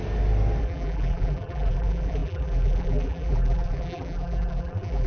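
Low rumble of a river cruise boat under way, swelling and easing about once a second.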